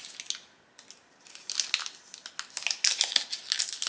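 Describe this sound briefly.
Foil trading-card booster pack wrapper crinkling and crumpling as it is handled and opened.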